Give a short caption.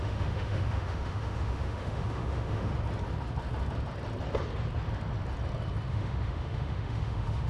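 Steady low rumble of wind on the camera's microphone and bicycle tyres rolling on asphalt during a slow uphill ride.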